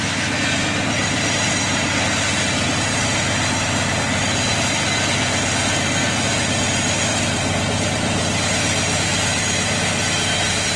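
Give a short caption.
Norfolk Southern freight train's lead diesel-electric locomotives approaching and passing, their engines running in a steady low drone.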